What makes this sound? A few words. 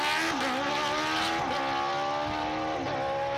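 race car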